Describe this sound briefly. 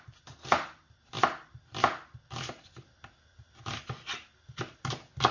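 Chef's knife slicing through an onion on a plastic chopping board.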